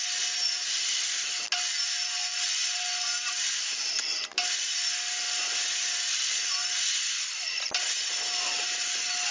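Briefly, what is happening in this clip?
Portable jobsite table saw running and cutting sticks: a steady hiss with a constant whine, broken by a few very short gaps.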